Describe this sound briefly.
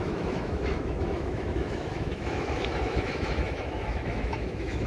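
BNSF covered hopper cars of a freight train rolling slowly past: steel wheels rumbling on the rails, with scattered clicks and knocks from the wheels and car bodies.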